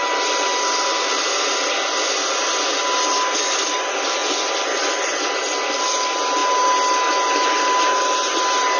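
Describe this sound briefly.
Vacuum cleaner running as its hose nozzle sucks cast iron chips off a metal lathe's cross slide and bed.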